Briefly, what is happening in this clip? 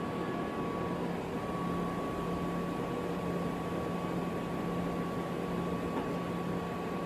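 Hyundai Kia VX-400 CNC vertical machining center running.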